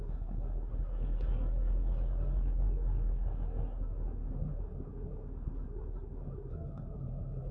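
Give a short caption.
Car engine and road noise heard from inside the cabin while driving slowly: a steady low rumble.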